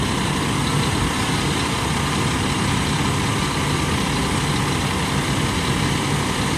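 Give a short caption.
Scania P360 hooklift truck's diesel engine running at idle while the hydraulic hook arm is worked.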